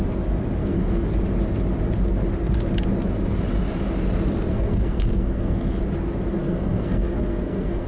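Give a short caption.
Car driving at a steady speed, heard from inside: a steady low rumble of tyre and road noise with a faint engine drone. A few brief clicks break through.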